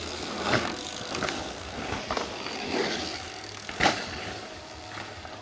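Downhill mountain bikes passing on a dirt track: tyres scrubbing through loose dirt, with several sharp knocks and rattles from the bike, the loudest about three and a half seconds in.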